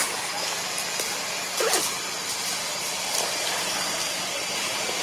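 Steady outdoor background hiss with a few faint clicks and rustles, twice rising a little, but no clear call or distinct event.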